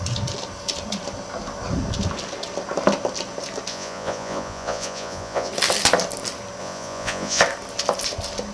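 Irregular knocks and crunches of wild olluco (kita olluco) plants being crushed by hand on a flat stone, with a denser run of knocks about six seconds in.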